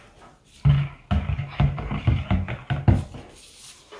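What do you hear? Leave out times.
A run of dull knocks and clatters as a stick blender is handled and set down into a plastic mixing bowl of soap-making oils, its metal head bumping the bowl.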